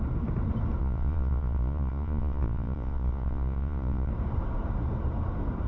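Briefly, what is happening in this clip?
Shinano Railway SR1 series electric train running along the line, heard from the driver's cab: a steady low rumble of wheels on the rails that holds even throughout.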